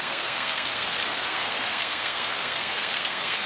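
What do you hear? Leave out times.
Heavy rain pouring down steadily onto dense trees and foliage, an even, unbroken hiss of rainfall.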